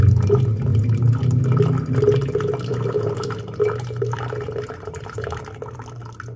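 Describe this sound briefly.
Hot water poured from a stainless steel kettle into a glass pitcher.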